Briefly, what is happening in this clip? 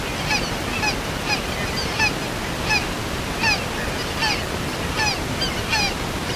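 Geese honking.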